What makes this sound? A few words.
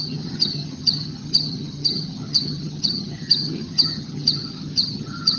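cricket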